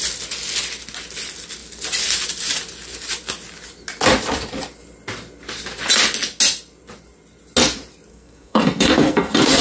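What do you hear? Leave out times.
Clatter and knocks of small items being put into and shifted about in a kitchen drawer with wire organizer baskets.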